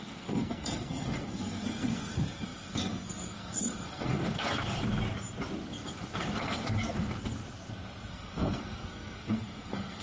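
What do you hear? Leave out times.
Mercedes-Benz Econic refuse lorry with a Terberg Olympus body running steadily while its rear bin lift tips blue recycling wheelie bins, with repeated knocks and clatter from the bins and the recycling dropping into the hopper.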